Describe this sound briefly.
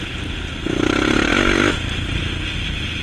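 Honda TRX400EX ATV's single-cylinder four-stroke engine revving in repeated surges as the throttle is worked on and off while riding over rough ground.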